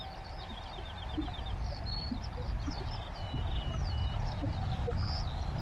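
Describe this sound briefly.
Small songbirds chirping and calling.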